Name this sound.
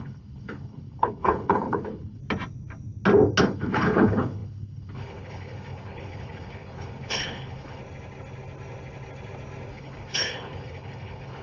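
licence plate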